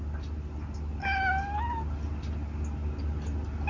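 Domestic tabby cat meowing twice: a short call about a second in that rises slightly at its end, then a second, level meow near the end.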